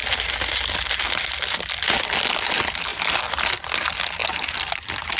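Clear cellophane wrapper crinkling and crackling as fingers pull it open, with a sharp, louder crackle about two seconds in.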